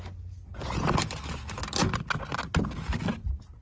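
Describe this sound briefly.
Plastic moisture barrier sheet being handled and pressed back onto a pickup's inner door panel: irregular rustling with several sharp knocks and taps.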